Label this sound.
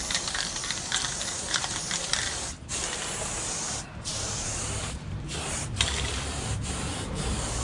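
spray can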